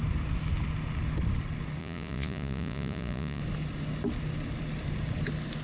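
Steady low engine hum, likely from machinery working nearby, with a sharp click about four seconds in.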